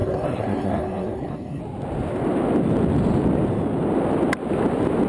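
Wind rushing over the camera's microphone during a tandem paragliding flight, a loud steady rumble, with a single sharp click about four and a half seconds in.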